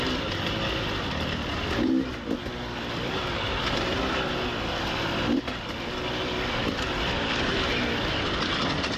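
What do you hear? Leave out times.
Off-road dirt bike engine running hard, its revs rising and falling.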